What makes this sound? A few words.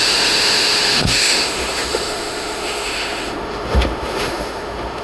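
TIG welder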